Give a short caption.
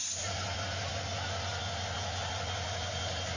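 Diesel-electric locomotive idling at a standstill: a steady low engine hum.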